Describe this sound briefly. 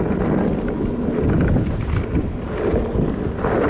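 Mountain bike rolling fast over a loose stony gravel track: tyres crunching and the bike rattling in a steady stream of small knocks, with wind buffeting the microphone.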